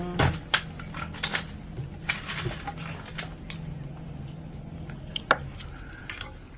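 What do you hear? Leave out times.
Glass microscope slides clicking and clinking as they are handled and a new slide is set on the microscope stage.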